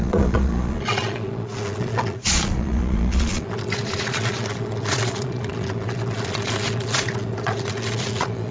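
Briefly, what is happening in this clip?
Small clicks and knocks as a handheld tester and its box are handled.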